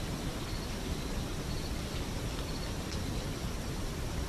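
Wind buffeting the camera microphone: a steady, uneven low rumble, with a faint sharp tick about three seconds in.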